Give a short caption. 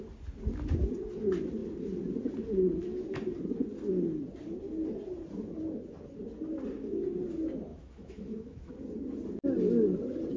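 Several Norwich Cropper pouter pigeons cooing, their low rolling coos overlapping without pause.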